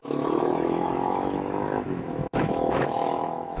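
A man's long, raspy, growling vocal sounds, held at a low steady pitch in two stretches with a break about two and a half seconds in. They come from congested airways, an allergic reaction to a cat that he jokingly calls his asthma.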